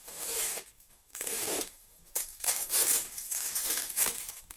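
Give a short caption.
Clear plastic wrapping on a cardboard box crinkling and tearing as it is cut and pulled open with a utility knife, in irregular rustling bursts.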